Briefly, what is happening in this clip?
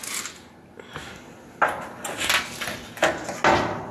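A 4.5-inch angle grinder cutting the sheet steel of a Chevrolet pickup door: a loud, steady hiss of the disc in the metal over a low motor hum.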